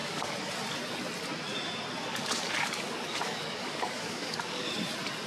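Outdoor ambience: a steady hiss with several short, sharp clicks or crackles scattered through it, and a faint thin high tone now and then.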